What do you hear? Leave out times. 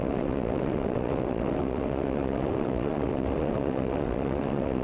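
Tecnam P92 light aircraft's engine and propeller droning steadily, a loud even noise with no change in power.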